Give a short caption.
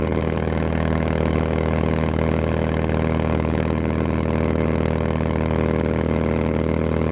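Cessna 182RG's six-cylinder piston engine and propeller running steadily in flight, heard inside the cabin as a constant drone.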